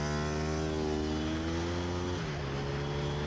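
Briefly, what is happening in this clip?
Pit bike engine heard from the bike itself at speed, its pitch climbing as it accelerates, dropping sharply at each gear change and falling away as it slows for corners. Wind rushes past throughout.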